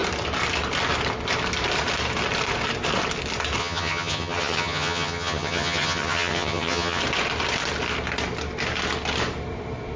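Plastic zip-top bag of pepperoni slices being handled and rustled by hand: a dense run of crinkles and clicks that stops suddenly about nine seconds in.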